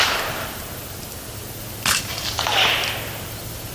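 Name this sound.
suppressed rifle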